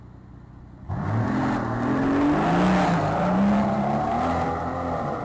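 Mercedes-AMG SL65 Black Series twin-turbo V12, fitted with a QuickSilver SuperSports sports exhaust, idling steadily. About half a second in it comes on hard as the car accelerates away, the exhaust note loud and climbing in pitch, then fading as the car moves off.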